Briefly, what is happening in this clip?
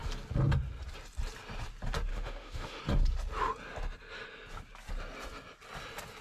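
Footsteps and handling noise of a canoe carried overhead on a portage trail: irregular low thuds and knocks as the hull shifts on the carrier's shoulders.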